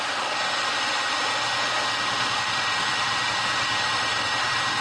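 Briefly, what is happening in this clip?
Grizzly G0704 benchtop milling machine running steadily, its small end mill cutting spokes into a 6061 aluminum flywheel, with a steady high whine over the machine noise.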